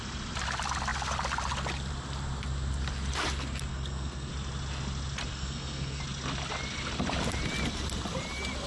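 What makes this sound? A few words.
motor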